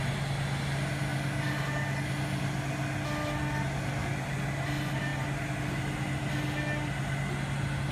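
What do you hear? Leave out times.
Holztek CNC-2500B2 twin-head horizontal drilling machine running: a steady machine hum.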